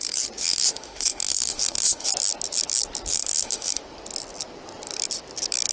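Fly reel's click-and-pawl drag ratcheting in a run of short, fast buzzes while a hooked fish is played, pausing for about a second past the middle.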